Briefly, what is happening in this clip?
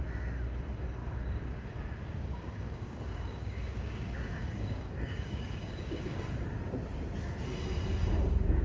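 Sri Lanka Railways Class M2 (EMD G12) diesel locomotive, with its GM 567C two-stroke V12, hauling a mixed train past.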